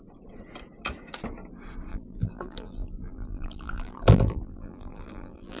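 Handling noises in a kayak: scattered small knocks and clicks of the rod and paddle against the hull, with dripping and light splashing of water. A louder, deeper thump about three and a half seconds in.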